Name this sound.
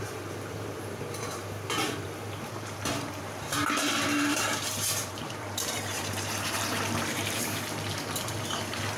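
pot and spatula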